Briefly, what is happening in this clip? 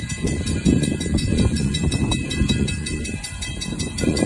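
Frisco 1630, a 2-10-0 Decapod steam locomotive, moving in reverse.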